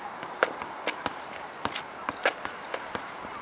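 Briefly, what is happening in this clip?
A football being juggled and struck with the feet during 'around the world' freestyle tricks.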